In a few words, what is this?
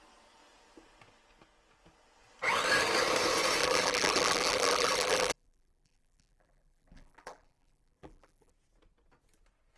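food processor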